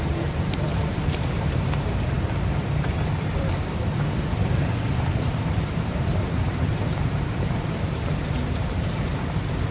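Steady low background rumble with a few faint clicks.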